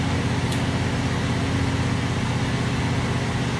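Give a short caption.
Steady low mechanical hum with an even hiss, from equipment running in the room.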